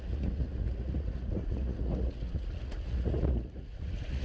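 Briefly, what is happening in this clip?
Wind buffeting the microphone on a boat at sea, a heavy uneven rumble over the wash of the water.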